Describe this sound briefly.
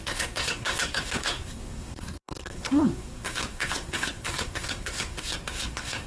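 A deck of tarot cards being shuffled by hand.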